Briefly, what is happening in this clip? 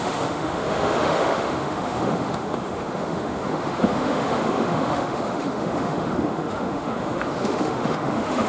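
Sea water lapping and sloshing, an even rush of noise that swells louder now and then.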